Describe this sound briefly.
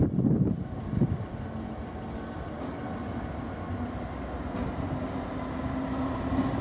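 Class 66 diesel locomotive running light, its two-stroke V12 diesel engine growing louder as it approaches, with a steady low engine note and its wheels clicking over rail joints and points as it passes at low speed.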